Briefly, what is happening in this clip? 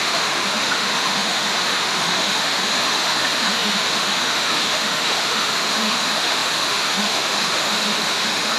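Small waterfall.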